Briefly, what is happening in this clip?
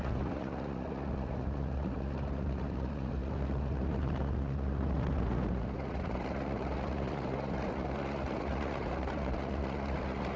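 Camera helicopter running steadily: a continuous drone of rotor and turbine noise.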